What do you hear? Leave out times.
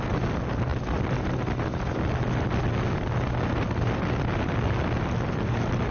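Motorcycle engine running steadily at cruising speed, about 70 to 80 km/h, under heavy wind rush over the microphone and road noise.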